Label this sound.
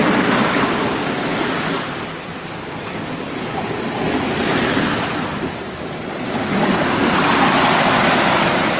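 water on hull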